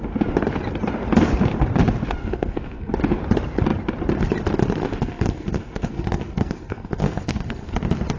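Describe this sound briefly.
Aerial fireworks display: shells bursting in rapid succession, a continuous run of bangs and crackles over a low rumble.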